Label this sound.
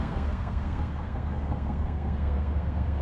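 bulldozer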